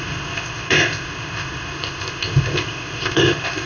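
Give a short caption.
A fork clinking against a plate as it picks up food: five short sharp clicks.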